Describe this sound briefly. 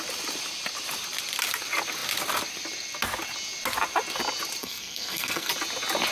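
Machete blade chopping into green bamboo culms.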